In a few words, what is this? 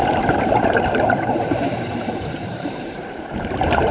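air bubbles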